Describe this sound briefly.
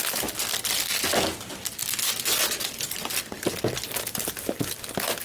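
Foil trading-card pack wrappers crinkling and rustling as packs and cards are handled, with many quick, irregular sharp clicks.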